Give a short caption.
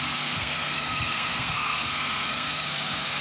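High-pressure water spray hissing steadily against the finned core of a compressor aftercooler as it is washed.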